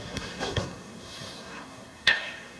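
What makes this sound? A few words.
milling machine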